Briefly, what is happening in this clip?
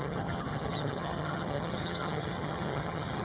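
Bird calling.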